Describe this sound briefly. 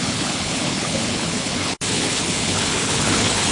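Steady roar of a large waterfall, a dense rushing-water noise without a break.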